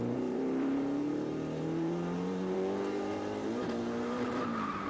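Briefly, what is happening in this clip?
Car engine revving up and falling back over and over while drifting, heard from inside the cabin.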